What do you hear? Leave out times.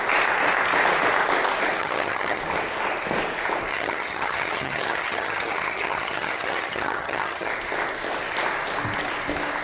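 Audience applauding.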